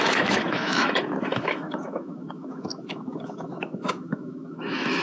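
A cardboard toy box being handled: scattered light clicks and taps with soft rubbing, and a short scrape of cardboard about four and a half seconds in.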